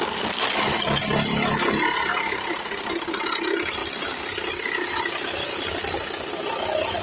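A loud motor-driven noise starts suddenly, runs steadily for about eight seconds, then winds down and stops.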